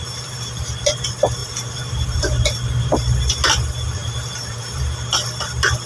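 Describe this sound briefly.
Metal spoon and fork clinking and scraping against a ceramic plate in irregular sharp clicks.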